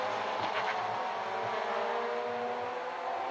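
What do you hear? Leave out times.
Peugeot 207 S2000 rally cars' naturally aspirated 2-litre four-cylinder engines running hard on a race track, their pitch climbing and falling again and again as the cars accelerate, shift and pass.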